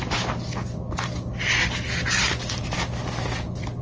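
Paper sheets in a binder being handled and turned, giving soft rustles and swishes with a few light clicks, the loudest about two seconds in.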